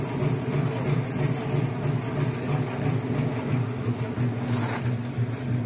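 A steady low mechanical rumble, pulsing evenly about four times a second, with a brief hiss about four and a half seconds in.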